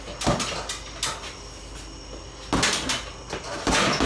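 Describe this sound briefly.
Boxing gloves punching a hanging heavy bag: sharp thuds in quick combinations of a few punches.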